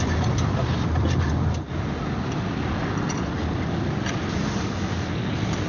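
Steady low hum of a running motor vehicle with faint light clicks over outdoor background noise. The hum is strongest for the first two seconds, dips sharply, then goes on more weakly.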